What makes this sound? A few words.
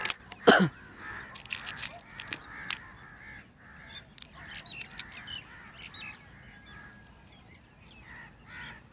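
air rifle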